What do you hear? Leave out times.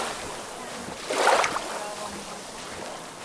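Small sea waves washing onto the shore.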